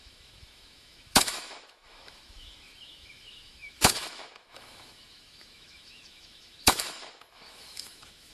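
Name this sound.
pistol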